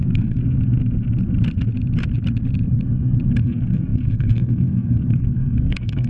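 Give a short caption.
Bike tyre rolling fast over a gravel track: a steady low rumble with frequent sharp clicks and rattles of grit and the bike.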